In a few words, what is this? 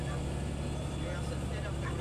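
bus engine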